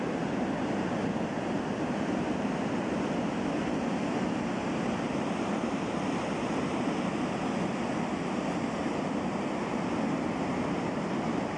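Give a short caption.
A creek in flood at about 10,000 cfs, rushing through brown whitewater rapids in a steady, loud wash of water.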